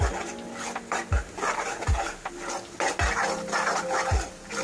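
A metal spoon scraping and knocking against an aluminium kadai as a thick masala paste is stirred and sautéed, with a knock about once a second.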